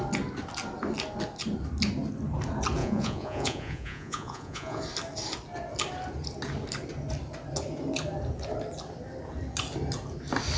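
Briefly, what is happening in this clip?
Close-up mouth sounds of eating fried instant noodles: slurping and steady wet chewing, with many short clicks and smacks. A metal fork and spoon scrape and tap among the noodles on a plastic tray.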